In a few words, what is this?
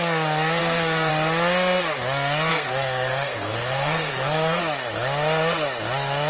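chainsaw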